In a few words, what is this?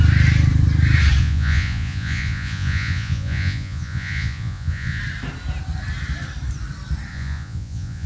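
animal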